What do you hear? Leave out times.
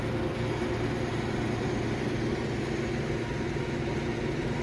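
Bizon combine harvester's diesel engine running with its threshing mechanism turning.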